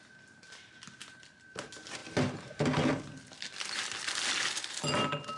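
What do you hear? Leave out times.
Kitchen sounds of dishes, pots and utensils being handled: a run of clinks and knocks.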